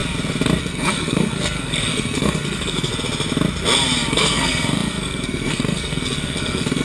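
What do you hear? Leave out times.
Several dirt bike engines running at low speed, heard close up from a camera mounted on one of the bikes.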